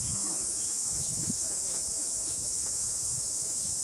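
Steady, high-pitched drone of a chorus of insects, unchanging throughout, with a faint low rumble underneath.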